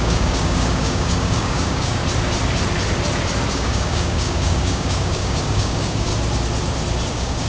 Xinguang Rd., Pingzhen Dist. - The train runs through
Next to the tracks, Cicada cry, traffic sound, The train runs through, The microphone is placed in the grass
Zoom H2n MS+ XY